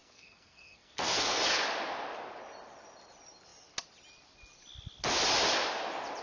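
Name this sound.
rifle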